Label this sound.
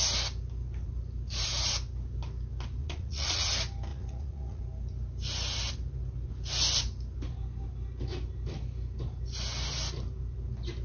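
spray can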